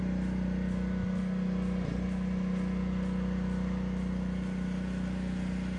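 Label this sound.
motor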